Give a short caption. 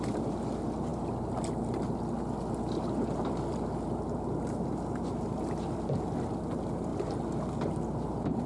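Steady low rumble of a small fishing boat's engine running.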